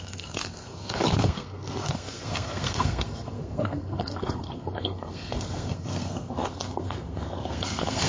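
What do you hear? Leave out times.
A person chewing and biting into a thick burger, with many short wet clicks and crackles.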